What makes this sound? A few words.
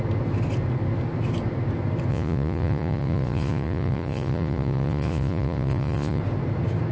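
vegetable peeler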